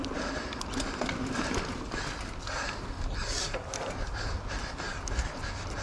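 Mountain bike being ridden on a dirt trail: tyres rolling over the ground, with frequent sharp clicks and knocks from the chain, hub and frame.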